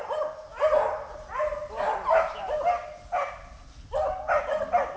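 Beagles barking and yelping in short calls, about two a second.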